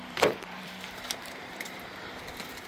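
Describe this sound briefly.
A car door being opened and someone climbing into the seat.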